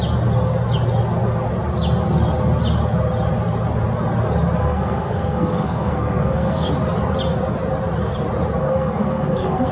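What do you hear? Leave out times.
Birds chirping: many short, high chips at irregular intervals, over a steady low background rumble.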